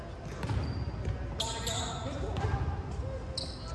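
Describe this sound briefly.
An indoor volleyball rally in a large hall: a few sharp smacks of the ball being hit, mixed with players' shouts and calls.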